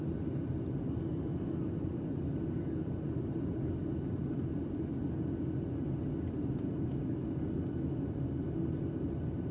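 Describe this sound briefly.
Steady cabin noise of a Boeing 737-800 in flight, heard from a window seat over the left wing: a constant low rush of airflow and the drone of its CFM56-7B engines, with faint steady whining tones above it.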